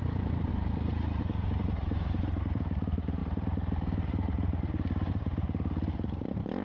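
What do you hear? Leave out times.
Off-road dirt bike engine under the rider, its pitch rising and falling again and again as the throttle is opened and closed along a rough dirt trail.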